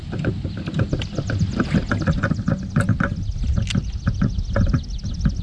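Small waves lapping and knocking against an inflatable paddleboard, with a low wind rumble. A fast, high-pitched ticking runs through most of it and stops near the end.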